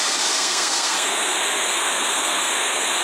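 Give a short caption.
Steady rush of water flowing in a shallow rocky stream, cut short by three abrupt breaks.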